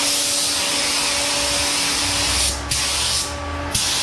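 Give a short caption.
Sagola 3300 GTO paint spray gun at 24 PSI laying down base coat: a loud, steady air hiss that drops out briefly a few times between passes.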